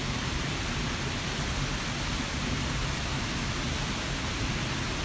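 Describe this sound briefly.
Steady, even rushing of water falling at an ice-bound waterfall.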